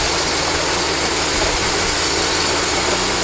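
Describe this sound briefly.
Wood-Mizer portable band sawmill sawing through an oak log: its engine running under load with the hiss of the band blade cutting the wood.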